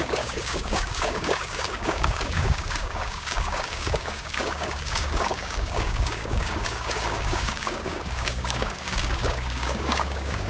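Footsteps wading through shallow, muddy paddy water: a run of irregular splashing and sloshing strides, with a steady low rumble underneath.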